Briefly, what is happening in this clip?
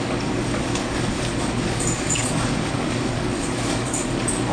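Paper napkins crinkling and rustling as hands are wiped, with a few light clicks, over a steady low hum.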